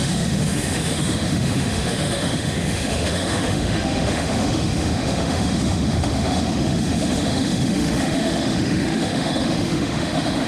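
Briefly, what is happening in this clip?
Manifest freight train of covered hoppers and tank cars rolling past close by: the steady, loud rumble and rattle of steel wheels on rail, going on without a break.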